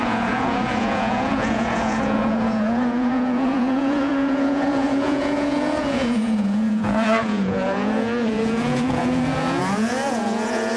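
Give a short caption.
Autocross race buggies running hard on a dirt track, their engines held high in the revs, the pitch dropping and climbing again with gear changes and throttle lifts.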